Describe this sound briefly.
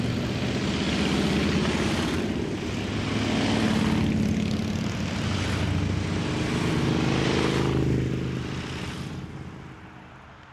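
A procession of cruiser and touring motorcycles riding past one after another.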